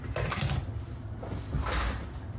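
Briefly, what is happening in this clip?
Kitchen handling knocks: a cupboard door and things, a metal milk frother among them, being set down on a counter.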